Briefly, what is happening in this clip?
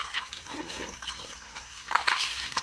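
Shallow stream trickling over rocks, with short splashes as a hand reaches and moves about in the water among the stones.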